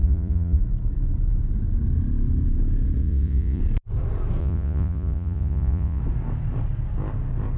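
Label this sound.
car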